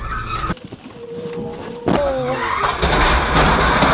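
Road crash caught on a car's dashcam. About two seconds in there is a sudden loud collision with a short squeal that slides down in pitch, followed by about two seconds of loud noise from the impact.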